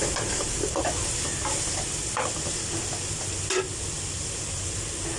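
Grated carrot and sliced onion sizzling in oil in a nonstick frying pan, stirred with a spatula. A few sharp clicks of the spatula striking the pan stand out from the steady sizzle, the loudest about two-thirds of the way in.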